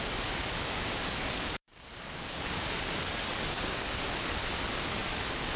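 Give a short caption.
Steady hiss of a recording's background noise with no speech.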